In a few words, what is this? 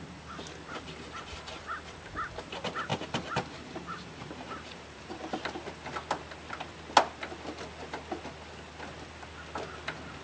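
clicks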